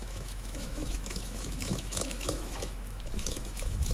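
Balloon whisk beating softened butter and sugar in a stainless steel bowl: quick, irregular scraping and tapping of the wires against the metal, with soft squishing of the butter.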